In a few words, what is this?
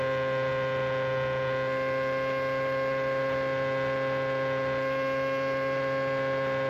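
motorcycle engine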